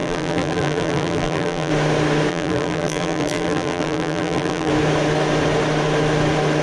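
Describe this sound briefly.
Steady low electrical or machine hum with a few constant tones and a faint hiss.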